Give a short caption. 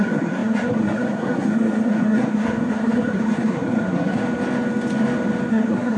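Steady hum of a 115-series electric train's onboard equipment while it stands at a station, with several steady tones.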